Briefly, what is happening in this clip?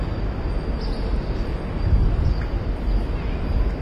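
Steady outdoor ambience: insects droning on one constant high note.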